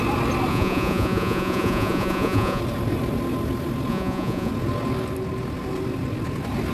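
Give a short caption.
Asphalt plant burner and its blower fan running, a loud steady low drone.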